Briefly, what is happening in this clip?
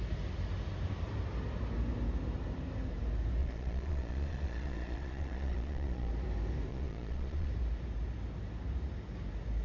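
Road traffic with heavy trucks passing close: a steady low rumble of engines and tyres.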